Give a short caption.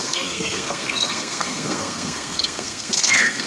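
Hand claps in front of the stone stairway of the Kukulcán pyramid, answered by its chirped echo. There are a few sharp claps.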